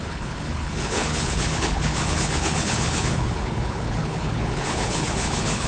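Paintbrush scrubbing yellow ochre oil paint onto a sanded, gesso-primed canvas in rapid short strokes, in two bouts: one of about two seconds starting half a second in, and a shorter one near the end.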